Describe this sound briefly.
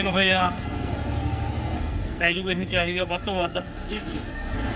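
Bus engine running with a steady low rumble, heard inside the bus cabin, while a man speaks over it in three short stretches.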